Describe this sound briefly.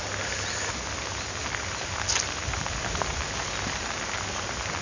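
Steady rain falling on the river surface, an even hiss with a few brief sharp ticks.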